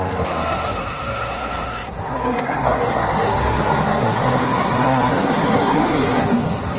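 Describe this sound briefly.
Truck engine running, rising and falling in pitch over several stretches, with short spells of hiss like an air brake.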